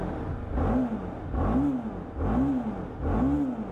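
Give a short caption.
A single-cylinder 310 sport motorcycle engine idling with an even, fast pulse.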